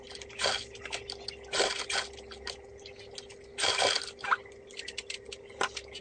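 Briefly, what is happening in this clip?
Irregular rustling and crinkling of a fabric piece with stiff interfacing being handled.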